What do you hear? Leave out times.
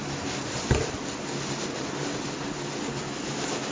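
Items being rummaged through inside a cardboard box: rustling and swishing, with a few sharp knocks, over a steady low hum.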